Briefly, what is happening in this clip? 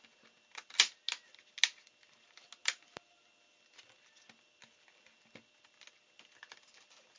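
Plastic top-case frame of a laptop being pressed down onto its base, its clips snapping into place: a scatter of sharp clicks and taps.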